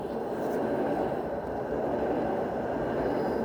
Soundscapes > Urban
voice 18-11-2025 20-1 tram
Rattikka, Tram, TramInTampere